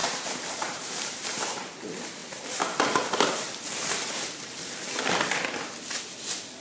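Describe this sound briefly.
Thin plastic shopping bag rustling and crinkling continuously as it is handled and shaken to empty out the items inside.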